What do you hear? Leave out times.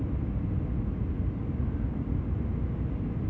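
Cabin noise of an airplane in flight, descending at about 235 mph: a steady low rumble of engine and airflow.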